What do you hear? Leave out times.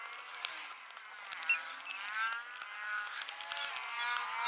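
Small screwdriver turning screws out of a plastic Bluetooth speaker case.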